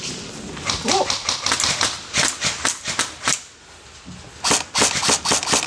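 Airsoft guns firing: runs of sharp shots, quiet for about a second past the middle, then a fast string of about six shots a second near the end.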